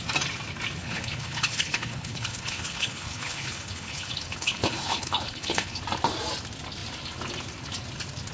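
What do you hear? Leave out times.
An egg frying in oil in a wok, sizzling steadily, with a metal spatula scraping and clicking against the wok now and then as it is pushed and turned.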